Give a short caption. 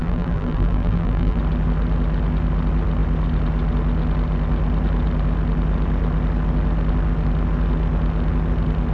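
Paramotor's propeller engine running at a steady speed, an even drone that does not rise or fall.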